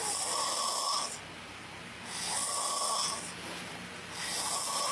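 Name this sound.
snoring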